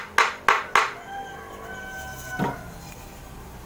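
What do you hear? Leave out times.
A hand tool tapping on a wooden board.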